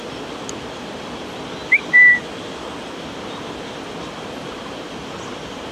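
A short whistle about one and a half seconds in: a quick upward note, then a brief level note, over a steady hiss.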